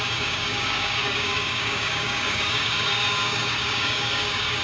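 Bandsaw running and cutting through a thick block of wood as the block is fed into the blade, a steady machine noise that holds at the same level throughout.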